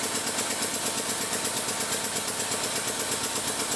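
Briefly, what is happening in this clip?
Harbor Freight 8-ton air-over-hydraulic ram's air-driven pump running with a rapid, even pulsing as it extends the ram and pushes the tubing bender's arm around.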